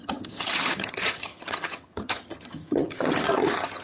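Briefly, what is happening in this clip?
Baking paper crinkling and rustling while a moulded rice cake is handled out of a hinged wooden mould, in three main bursts, with a few light knocks and clicks from the wooden mould.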